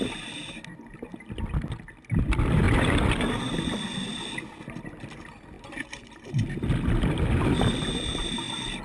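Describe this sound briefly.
Scuba diver breathing through a regulator underwater.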